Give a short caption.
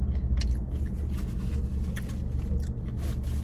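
Chewing and small mouth clicks from someone eating a fried mac and cheese bite, over a steady low hum inside a car.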